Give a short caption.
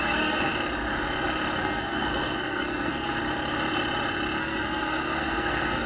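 1996 Yamaha Kodiak ATV's single-cylinder four-stroke engine running at a steady, even speed while the quad rides along a snowy trail.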